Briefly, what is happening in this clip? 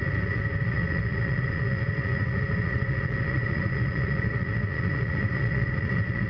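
Helicopter in cruise heard from inside the cockpit: a steady, loud rumble of rotor and engine with a constant high whine over it, unchanging throughout.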